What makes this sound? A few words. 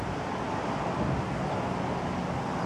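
background rumble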